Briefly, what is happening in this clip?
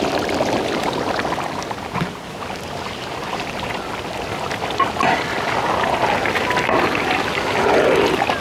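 Thick chicken and mushroom masala gravy bubbling steadily in a large pot.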